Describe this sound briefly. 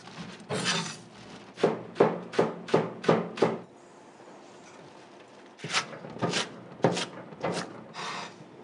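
Kitchen knife chopping green onions on a cutting board.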